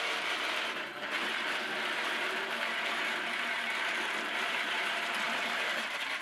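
Engine-driven winch of a pile-tamping foundation rig running steadily, with a short dip a little over half a second in.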